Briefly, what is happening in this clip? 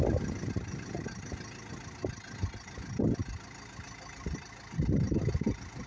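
Terex TX760B backhoe loader's diesel engine running while its backhoe boom and dipper are raised.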